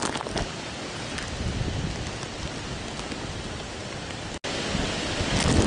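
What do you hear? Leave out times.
Hurricane Sandy's wind and rain, gusting and buffeting the microphone.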